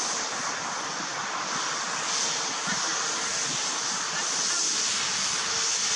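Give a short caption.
Battery-powered RC hovercraft's electric propeller fans running steadily: a broad airy whirr with a faint motor tone that wavers in pitch.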